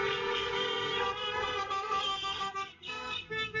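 Car horns honking together in one long blast of nearly three seconds, then a couple of shorter honks.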